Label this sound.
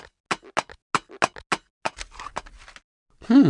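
clicks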